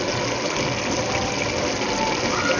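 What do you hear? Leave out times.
Pot of rice and chickpeas boiling, a steady bubbling as the cooking water starts to cook down into the rice.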